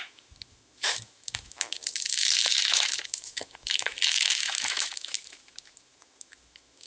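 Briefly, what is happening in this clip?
Slime full of small foam beads squeezed and kneaded by hand, crackling and popping densely.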